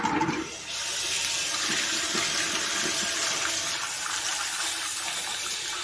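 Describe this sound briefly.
Water and air spurting unevenly from a bathroom faucet spout with its aerator removed as air is bled from a newly filled under-sink water heater tank.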